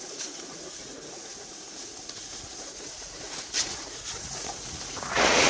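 Wind rushing over the microphone and the scrape of sliding over packed snow during a downhill run, faint at first and much louder from about five seconds in as speed picks up.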